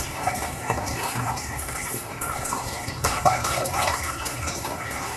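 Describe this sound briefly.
Aquarium sponge filter bubbling, with air bubbles rising through the tank and breaking at the water surface in a steady trickle and patter.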